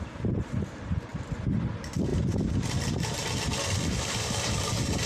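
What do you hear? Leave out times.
Domestic sewing machine stitching through fabric: a few short stop-start bursts.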